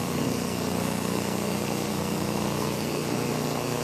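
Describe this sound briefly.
Steady low mechanical hum of a large room's background, like air handling, with no clear single events.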